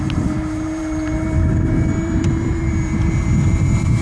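Flite Test Freedom Fox RC plane's electric motor and propeller whining steadily at full throttle in a fast pass, over a gusty low rumble.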